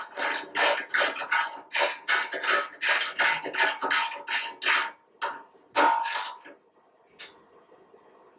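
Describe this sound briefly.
Ratchet wrench with a 13 mm socket tightening hex bolts into a metal frame.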